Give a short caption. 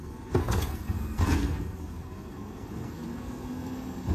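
McNeilus ZR automated side-loader garbage truck running.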